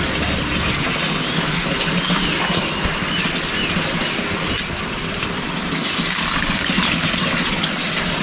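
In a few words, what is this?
water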